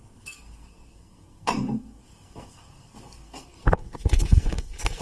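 Porcelain toilet tank lid being handled: light clinks and one sharp ceramic knock about one and a half seconds in, then heavy low thumps and rubbing on the microphone from a little past halfway.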